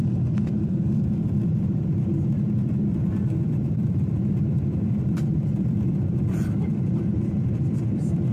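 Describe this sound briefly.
Steady, deep cabin noise of a Boeing 747 in flight: engine and rushing-air noise heard from a window seat, even in level throughout.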